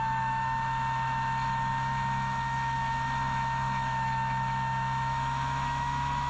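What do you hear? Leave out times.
Model airplane motor and propeller running steadily at cruise power, heard from on board.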